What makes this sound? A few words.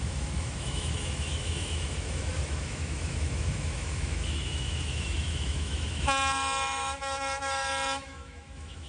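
train horn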